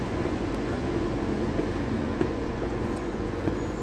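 Steady low rumble of city traffic, with a few soft taps of footsteps on concrete steps.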